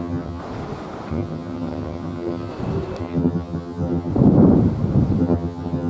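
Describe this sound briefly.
Wind blowing on the microphone in uneven gusts.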